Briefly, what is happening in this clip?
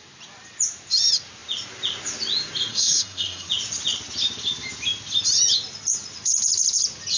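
Sunbird (sogok ontong) giving bursts of rapid, high-pitched chirps and trills, repeated again and again with short pauses between.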